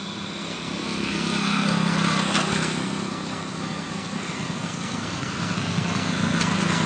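Tractor engine running with a steady low hum that swells about a second in and again near the end.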